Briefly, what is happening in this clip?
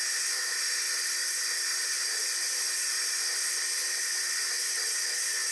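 Foredom bench lathe spinning a core drill against a hand-held stone ball, grinding it round. It makes a steady high-pitched whine over a grinding hiss.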